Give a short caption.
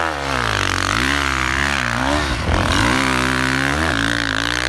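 Suzuki RM-Z450 dirt bike's four-stroke single-cylinder engine revving up and down over and over as it rides through deep snow.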